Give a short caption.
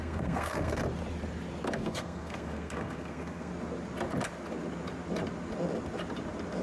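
Wide-body fender panel being handled and pressed against the car's body.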